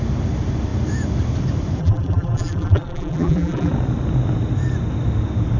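An unseen animal in the tree canopy giving three short, high calls a second and a half to two seconds apart, over a steady low rumble.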